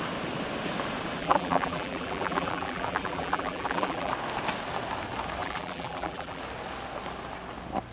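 Freight train of tank wagons rolling past and away: a steady rumble of wheels on rail with irregular clicks and knocks as the wheels cross rail joints, slowly fading. One short knock stands out near the end.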